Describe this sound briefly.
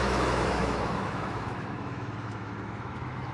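Mixed highway traffic passing close.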